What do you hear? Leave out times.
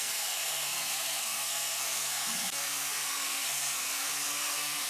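A power tool working stainless-steel tubing.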